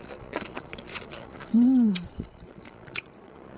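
Crisp clicks and crunches of someone eating rice with raw, crunchy Thai eggplant (cà pháo) in shrimp paste. About one and a half seconds in comes a short hummed 'mmm' of enjoyment that rises and falls in pitch, the loudest sound.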